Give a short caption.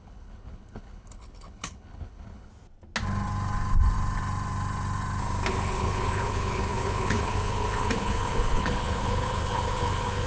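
Scattered small clicks and metallic rattles of hand handling and switching.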